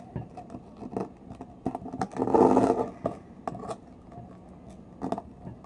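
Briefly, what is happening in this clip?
Serrated kitchen knife clicking and scraping against the edge of a large pearl oyster's shell as it is pried at.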